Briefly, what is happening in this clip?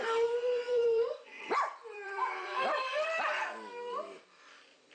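Dogs howling: long held notes, several sliding down in pitch before holding, broken by short yips. A dog howls along with another dog's howling played through a computer's speakers.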